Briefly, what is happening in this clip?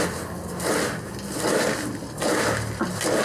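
Metal scoop stirring and scraping gritty potting mix of bark compost and small akadama clay granules in a ceramic bowl.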